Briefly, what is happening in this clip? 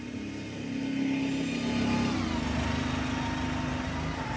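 Diesel engine of a Stagecoach Alexander Dennis Enviro200 single-deck bus pulling away and accelerating.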